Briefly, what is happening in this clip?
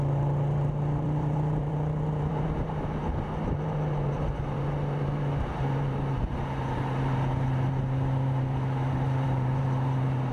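Ford Focus RS Mk2's turbocharged 2.5-litre five-cylinder engine with a Mountune 420 bhp conversion and full Milltek exhaust, heard from inside the cabin while driven hard on track.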